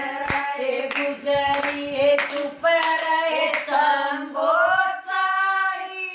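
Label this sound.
singing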